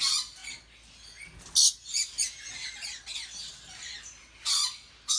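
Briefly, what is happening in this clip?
Lories giving repeated short, high, rasping calls in irregular bursts.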